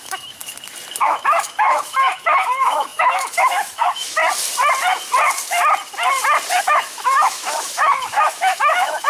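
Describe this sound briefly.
Beagles baying as they run a rabbit's track.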